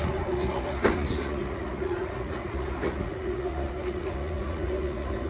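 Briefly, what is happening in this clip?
Melbourne A2-class tram running along street tracks, heard from the driver's cab: a steady rumble with a faint steady whine that slowly grows louder.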